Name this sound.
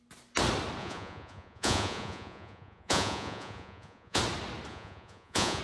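sledgehammer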